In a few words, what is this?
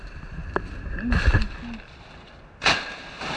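footsteps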